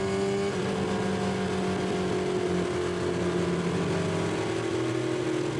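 Honda CBR954RR's inline-four engine, freshly overhauled after 150,000 km, running at a steady speed, its pitch easing slightly lower over the seconds.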